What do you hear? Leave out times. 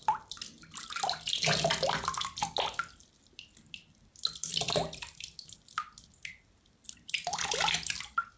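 Water splashing: four bursts of splashing and sloshing.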